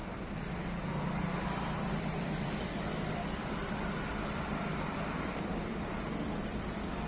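Road traffic noise with a vehicle engine running: a low hum that swells about half a second in and holds steady over a constant hiss.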